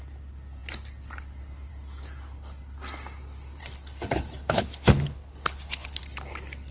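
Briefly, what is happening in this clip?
Hands being washed with water from a plastic bottle: scattered splashes, drips and wet rubbing.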